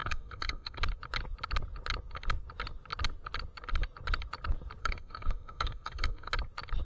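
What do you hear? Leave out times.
Footsteps of a trail runner climbing a mountain trail, a steady even rhythm of scuffs and knocks, each stride also jostling the microphone with a low thud.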